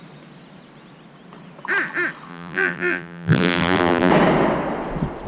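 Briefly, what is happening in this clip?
Two pairs of duck quacks from a duck call.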